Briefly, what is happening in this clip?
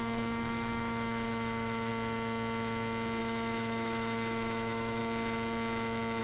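Electric motor and propeller of a small battery-powered RC plane running at a steady cruise throttle. It makes a constant, even-pitched drone over a hiss, with no change in pitch or level.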